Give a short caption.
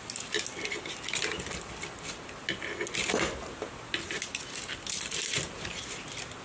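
Steel hand tools clinking and scraping against the iron stator core and casing of an old electric motor as the copper windings are gripped with pliers and pried out of the slots. Irregular sharp metallic clicks and taps, a few at a time, with short pauses between.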